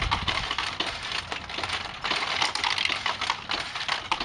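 Vintage pachinko machine being played: small steel balls launched and clattering down through the pins in a dense, continuous run of metallic clicks.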